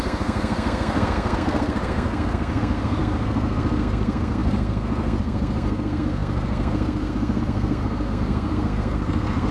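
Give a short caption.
Yamaha XT600 2KF's single-cylinder four-stroke engine running steadily under way, recorded on board the moving motorcycle.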